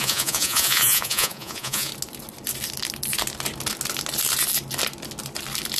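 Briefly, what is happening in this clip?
Foil trading-card pack wrapper being torn open and crinkled by hand.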